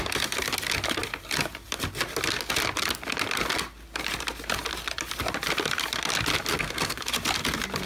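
Brown kraft paper bag crinkling and rustling as a sphynx cat moves and scrabbles around inside it: a near-continuous run of dry crackles, with a short pause about three and a half seconds in and a louder burst near the end.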